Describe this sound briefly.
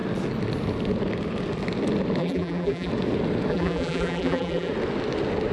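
Steady rolling noise and wind rush from riding an electric longboard along a road, with a few faint clicks.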